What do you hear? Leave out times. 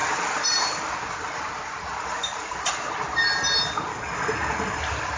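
Heavy rain falling steadily on the road and a shelter roof, with water streaming off the roof edge.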